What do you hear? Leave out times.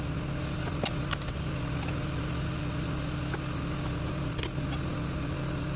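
Portable generator engine running steadily, with sharp clicks and knocks now and then as weatherboards are pried off a wall.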